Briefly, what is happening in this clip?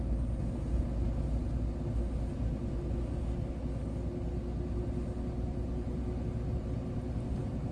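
Inside a heavy truck's cab while it cruises along a highway: the engine runs steadily under tyre and road rumble, with a steady hum.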